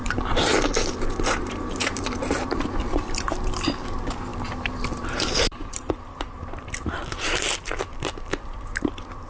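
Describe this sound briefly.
Close-miked biting, chewing and crunching of spicy marinated seafood, with many sharp cracks.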